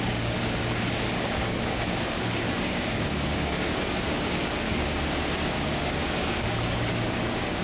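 The inboard engine of a 30-foot sailboat running steadily as it motors into harbour: a low, even drone with a rushing of wind and water over it.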